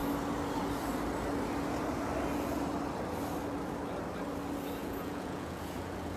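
Steady engine and road noise of a car driving through city streets, with a steady hum that weakens about halfway through.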